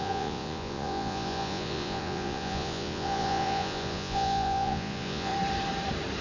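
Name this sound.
jet engine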